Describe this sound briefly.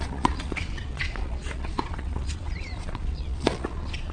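Tennis ball being hit back and forth by rackets during a rally on an outdoor hard court.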